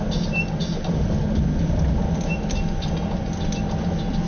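Cabin sound of a moving BKM 321 trolleybus: a steady low hum and road rumble, with light rattles scattered through.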